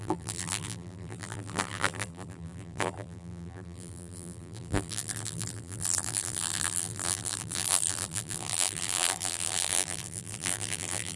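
Foil trading-card pack wrapper crinkling and tearing as gloved hands handle packs and rip one open: scattered crackles at first, then dense crinkling from about halfway through.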